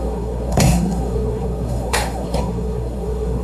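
Sharp plastic clicks from a spice jar's flip-top shaker cap being opened: a loud click about a second in, a softer one a little over a second later, and a faint tick after it.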